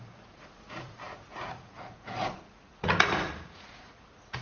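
Kitchen knife sawing through a pan-fried layered flatbread with a lightly crisp crust on a wooden chopping board: a series of short rasping strokes, then a louder knock on the board about three seconds in and a small click near the end.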